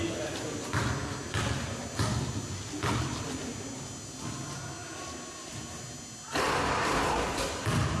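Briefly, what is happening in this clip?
Basketball bounced on a hardwood gym floor.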